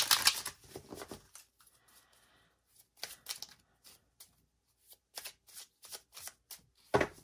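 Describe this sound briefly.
A deck of tarot cards being shuffled and handled, in irregular clattering bursts with short pauses between.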